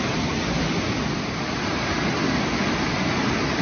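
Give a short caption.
Waterfall rushing: a steady, even noise of falling water that does not change.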